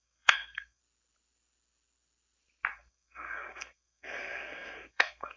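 A person's breathing: a few short, sharp sniff-like intakes, with two longer breathy exhales in the middle and a quiet gap of about two seconds near the start.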